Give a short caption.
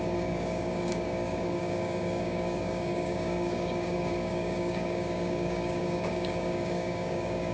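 Steady background hum of a running machine or appliance in the room, with several constant tones. A few faint clicks of eating are spread through it.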